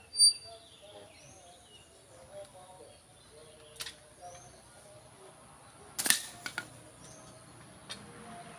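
Sharp clicks and snaps from linemen's hand tools working a splice on an overhead power cable, the loudest a quick cluster of three or four about six seconds in. Birds call in the background, with short repeated coos.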